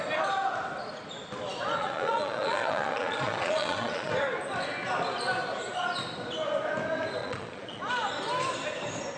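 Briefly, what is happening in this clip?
Crowd and players' voices chattering in a large, echoing gymnasium, with a basketball bouncing on the hardwood floor now and then.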